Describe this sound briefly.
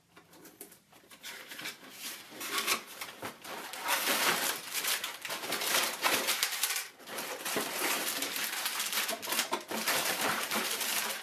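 Cardboard box flaps being opened.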